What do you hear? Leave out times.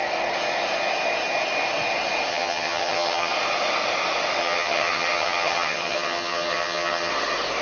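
Handheld iTeraCare wand running, its built-in fan giving a steady blow-dryer-like whir.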